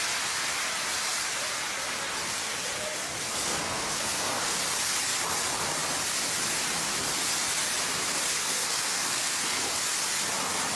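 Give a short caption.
Torrential rain and wind gusts of a severe thunderstorm, heard from inside a wooden shed as one loud, steady roar of rain beating on the corrugated metal roof.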